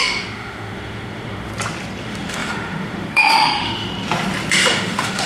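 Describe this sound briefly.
Steel spoon stirring lumps of jaggery in water in a stainless steel pot: sloshing water with light scrapes and clinks of the spoon against the pot.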